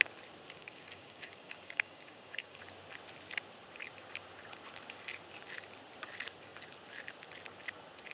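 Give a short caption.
A cat crunching dry food: irregular small crunches and clicks.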